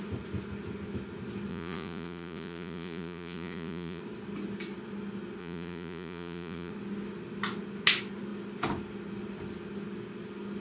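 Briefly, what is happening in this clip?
Steady low machine hum.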